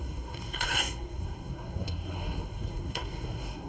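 A metal spoon clinks against a ceramic plate once, sharply, about a second in, then two fainter taps follow, over a low steady hum.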